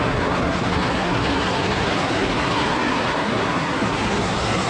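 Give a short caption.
Ocean surf breaking and washing through the shallows: a steady, even rush of water.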